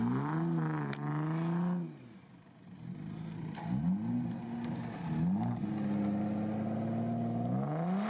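Jeep Wrangler Rubicon's engine revving hard in surges as it pulls through mud. The revs drop away about two and a half seconds in, pick up again, and climb sharply near the end.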